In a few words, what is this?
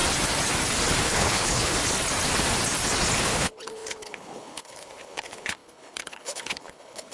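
air blow gun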